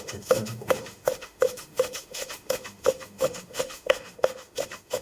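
Pestle pounding grilled catfish flesh and chillies in a mortar: steady knocks about three a second, each with a short ringing tone. The pounding stops abruptly near the end.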